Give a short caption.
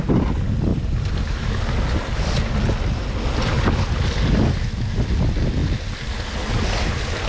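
Wind buffeting the camera microphone on a mountain bike riding fast over dirt and gravel trail, mixed with tyre noise and the rattle of the bike on rough ground.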